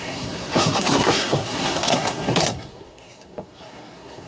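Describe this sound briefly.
Irregular clunks, clicks and rattles of a truck camper's fold-out wall panels being handled and raised by hand from inside, with knocks from someone moving about on the bed platform.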